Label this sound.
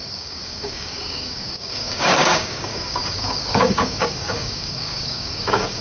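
hammer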